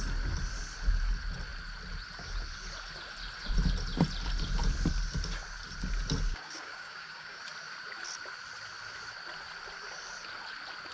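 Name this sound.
kayak paddle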